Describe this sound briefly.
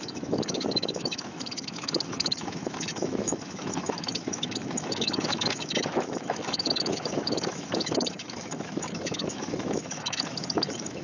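Pony's hooves clip-clopping steadily on a dirt road as it pulls a horse cart.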